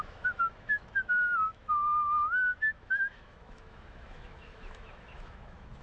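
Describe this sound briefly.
A person whistling a short tune close by: a run of quick notes.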